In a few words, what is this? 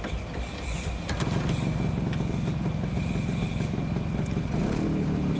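motorcycle engine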